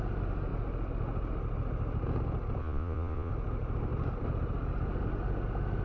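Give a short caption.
Honda Rebel 1100 DCT motorcycle's 1084 cc parallel-twin engine running steadily.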